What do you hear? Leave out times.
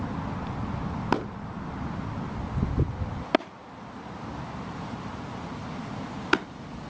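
Pitched baseballs popping into a catcher's leather mitt.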